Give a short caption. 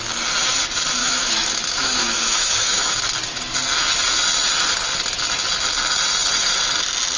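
Electric arc welding of steel: the arc gives a continuous, even crackle and sizzle as a bead is laid.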